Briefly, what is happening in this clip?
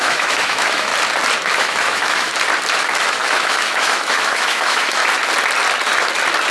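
Large audience applauding steadily, a long ovation of many hands clapping at once.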